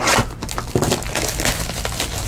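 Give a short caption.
A cardboard baseball card hobby box being handled and opened, with irregular taps and crinkly rustling as the foil-wrapped packs are lifted out.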